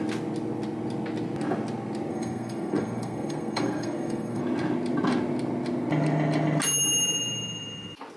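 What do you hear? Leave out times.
Oven-type air fryer running with its rotisserie basket of chestnuts turning: a steady motor and fan hum with light ticking.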